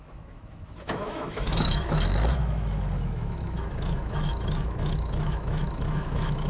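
Deutz DX tractor's diesel engine starting about a second in, then running steadily with a strong low rumble.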